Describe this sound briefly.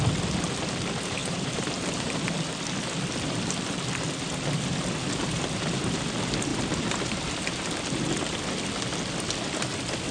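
Thunderstorm: steady rain with a rolling rumble of thunder that slowly fades.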